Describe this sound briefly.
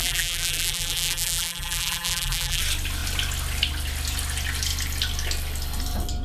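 Water running from a tap into a bathroom washbasin, with splashing as a face is washed in it.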